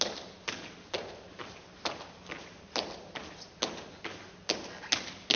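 Soldiers marching in step on a hard floor, their boot heels striking together a little more than twice a second. Each strike has a short trailing echo.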